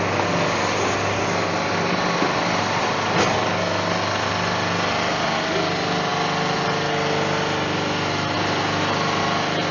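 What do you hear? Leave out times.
Electric-motor-driven coconut husk peeling machine running, its rollers stripping the husk off a coconut: a steady mechanical hum and rattle with a few sharp knocks.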